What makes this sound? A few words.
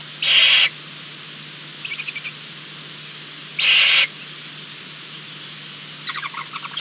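barn owl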